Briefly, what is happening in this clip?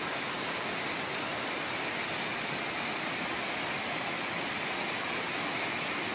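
The Mumlava river's waterfall and rapids rushing over granite cascades, a steady roar of white water.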